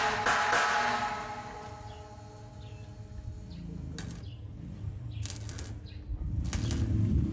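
Hammer striking metal twice, the metal ringing and dying away, then a few quieter clusters of taps; a run of hard ringing blows starts again at the very end.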